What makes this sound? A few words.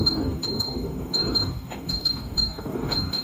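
appliance control beep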